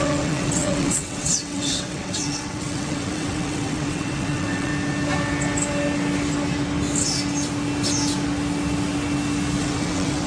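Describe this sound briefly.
SEMAC SM-3725X2 CNC mortising machine running: a steady motor whir with a constant humming tone, and brief high hissing sounds now and then.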